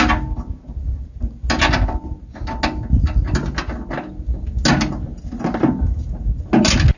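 Knocks and rattles of a mulching-kit discharge cover and its screw being worked against a steel mower deck, several sharp clacks a second or so apart over a low rumble. The sound stops abruptly a little past six and a half seconds in.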